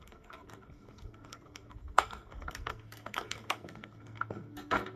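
Irregular clicks and crackles of plastic doll packaging being handled as the doll is worked out of its box, with a sharper snap about two seconds in and another near the end.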